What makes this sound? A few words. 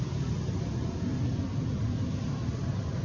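vehicle engine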